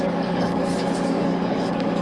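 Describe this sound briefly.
Onboard sound of a Class 185 diesel multiple unit under way: the steady hum of its underfloor diesel engine and transmission, with wheel and rail noise and a few sharp clicks.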